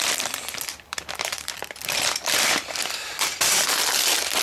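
Clear plastic polybag of LEGO pieces crinkling as it is handled and set down, in several bursts.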